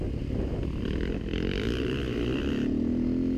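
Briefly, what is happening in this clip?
Dirt bike engine revving up and down as the bike is ridden over rough trail, with clatter and a few sharp knocks from the bike.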